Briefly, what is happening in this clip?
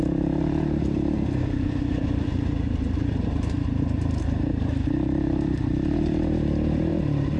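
Can-Am DS 450 quad's single-cylinder four-stroke engine running steadily while riding, its note rising and falling with throttle changes.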